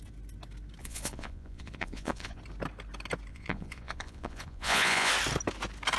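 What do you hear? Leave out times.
Timber strips handled on wooden trestles: scattered knocks and clatter of wood.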